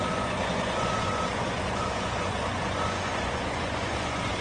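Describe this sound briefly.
Dump truck reversing.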